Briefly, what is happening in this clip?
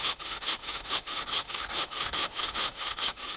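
Handmade wooden bucksaw cutting through a fallen log, in steady back-and-forth strokes.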